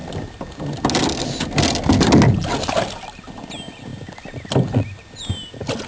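Water splashing and sloshing at the side of an aluminum fishing boat as a hooked bass is landed by hand, loudest a couple of seconds in, with a few knocks against the hull.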